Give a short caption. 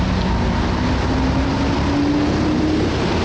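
Honda CBR1100XX Super Blackbird's inline-four engine idling steadily in neutral.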